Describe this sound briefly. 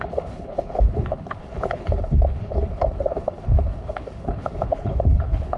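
Stream water flowing over rocks, heard underwater: a scatter of small clicks and ticks, with a few low muffled thumps.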